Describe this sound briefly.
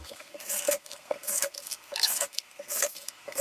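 Ryobi CID-1100 cordless impact driver driving wood screws into a board, its impact mechanism clattering ("ga-ga-ga-ga") in loud bursts as the screws go in. Between the bursts there is a quieter stretch of clicks and short lighter runs.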